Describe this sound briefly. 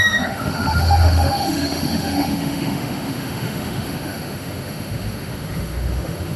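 Street traffic at an intersection: cars, motorcycles and a truck passing, their engine noise swelling and fading.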